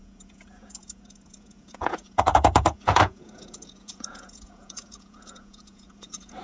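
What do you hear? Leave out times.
Small steel lock parts of an antique percussion pistol and a pair of locking pliers clicking and clinking as the lock is reassembled by hand.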